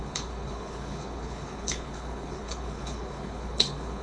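A handful of short, light clicks spread irregularly over a few seconds while cake is eaten with a metal fork, the sharpest near the end, over a steady low hum.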